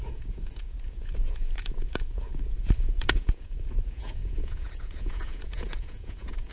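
Footsteps crunching through deep snow, irregular and close, over a low rumble on a body-worn camera's microphone. A cluster of louder knocks comes a little after three seconds in.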